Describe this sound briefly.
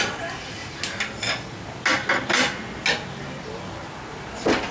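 Hydraulic floor jack being pumped by its handle.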